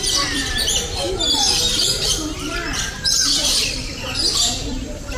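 Many birds chirping and calling at once, with a dense mix of short high chirps and whistles overlapping throughout, over a lower murmur.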